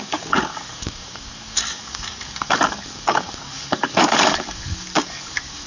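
Plastic ride-on toy car pushed over grass and paving stones: its wheels and body give scattered clicks and knocks, loudest about four seconds in.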